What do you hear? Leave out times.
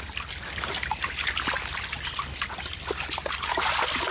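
A dog wading and splashing through a shallow stream, with water sloshing and trickling around its legs.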